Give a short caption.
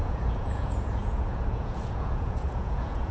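Outdoor park ambience: a steady low rumble with a few faint, short high chirps from small birds scattered through it.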